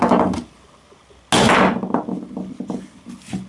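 A stone striking a smartphone lying on a wooden workbench: a quick run of hard knocks at the start, and a single heavier hit a little under one and a half seconds in, the loudest sound, which dies away quickly. Lighter clicks and taps follow as the phone is handled on the bench.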